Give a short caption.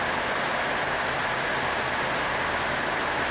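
Class 158 diesel multiple unit's engines running steadily at the platform: a constant low, multi-pitched hum under a loud, even hiss.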